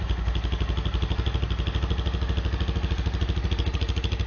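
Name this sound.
motorcycle engine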